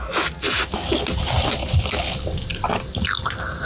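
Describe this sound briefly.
Close-miked mukbang eating sounds: wet mouth smacks and irregular sharp clicks as a spoonful of creamy dessert is eaten.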